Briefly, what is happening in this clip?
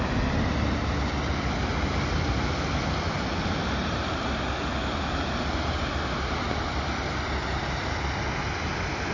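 Water pouring over a low stone weir: a steady, even rushing.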